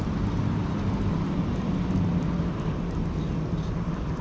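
Steady low outdoor rumble, with a faint hum that dips slightly in pitch about halfway through.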